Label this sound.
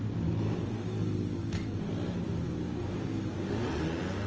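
motorcycle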